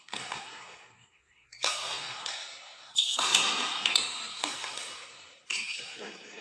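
Badminton rackets striking a shuttlecock in a rally: a string of sharp hits about a second or two apart, each echoing on in a large hall.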